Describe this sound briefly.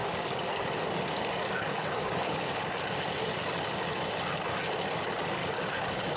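O scale model train running along the track, heard from a camera riding on the train: a steady rolling rumble and clatter of the wheels on the rails, with the drive running.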